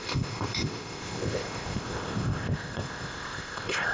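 A metal fork clinking twice against a ceramic plate in the first second, among soft knocks and handling noises, with more clicks near the end.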